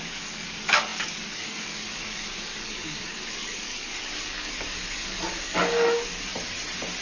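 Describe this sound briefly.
Flour-coated chicken legs deep-frying in sunflower oil over medium heat, a steady high sizzle. A few scattered sharp knocks and clatters come through it.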